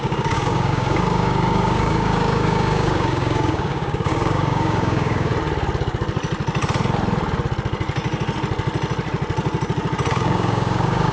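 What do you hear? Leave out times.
Trailmaster Hurricane 200X mini bike's single-cylinder four-stroke engine running as the bike is ridden along a dirt trail.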